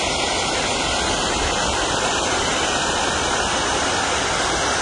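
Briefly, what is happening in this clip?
Steady rushing of water from a partly frozen waterfall, an even unbroken noise with no change in level.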